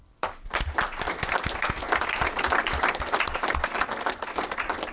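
Audience applauding: many hands clapping, starting about half a second in and tapering off near the end.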